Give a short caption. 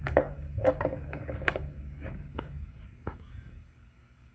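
Plastic clicks and knocks as a wall charger plug is handled and pushed into a plug-in power meter's socket.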